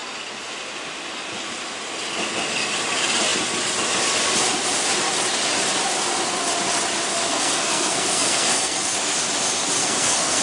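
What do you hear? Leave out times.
Keihan electric commuter train passing close over curved track and pointwork.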